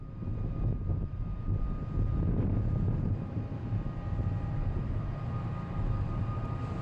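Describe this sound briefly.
Steady low rumble of marine diesel engines from the docking tanker and its tugboat.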